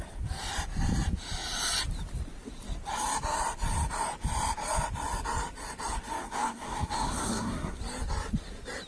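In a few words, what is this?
dog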